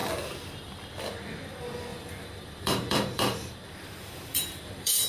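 A metal spoon clinking against a steel cooking pot: three quick knocks a little past two and a half seconds in, then two more near the end, over the low bubbling of rice boiling in water.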